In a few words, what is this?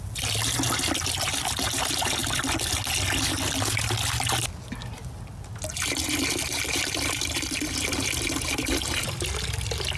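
liquid pouring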